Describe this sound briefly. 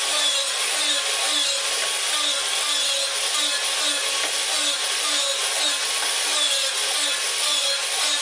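Angle grinder with a thin cutting disc cutting through grey PVC drain pipe, its motor whine wavering as the disc bites and the pipe is turned.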